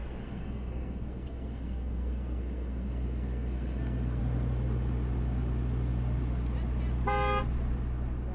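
A pickup truck camera car's engine running steadily at road speed, its low hum rising slightly midway. A single short horn toot about seven and a half seconds in is the loudest sound.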